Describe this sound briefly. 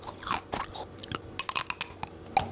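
Close-miked biting and chewing of a chocolate-coated Magnum ice cream bar: the hard chocolate shell cracks in many sharp, irregular crunches and crackles.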